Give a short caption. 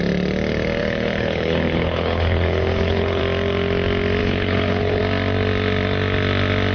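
Small garden tractor engine running steadily.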